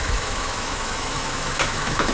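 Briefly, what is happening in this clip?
Car engine idling, growing louder as the hood comes up.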